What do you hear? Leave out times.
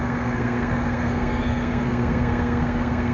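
Window-type air conditioner running, its fan motor on a freshly replaced bearing spinning the blower and condenser fan with a steady hum. It runs smoothly, without the squeal of the worn bearing.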